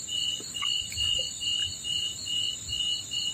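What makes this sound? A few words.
cricket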